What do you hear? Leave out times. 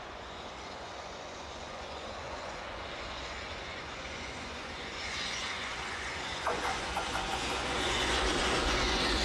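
JR Freight EH500 electric locomotive hauling a container freight train, approaching and growing steadily louder.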